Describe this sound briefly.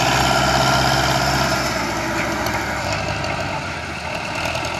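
Belarus 510 tractor's diesel engine running hard while the tractor is stuck in sand, at a steady pitch.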